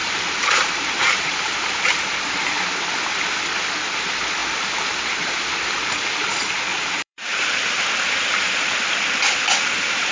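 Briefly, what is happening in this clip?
Steady rush of a flowing stream.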